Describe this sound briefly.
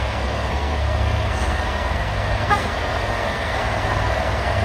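Heavy truck engine running under load, a steady low rumble that slowly grows louder.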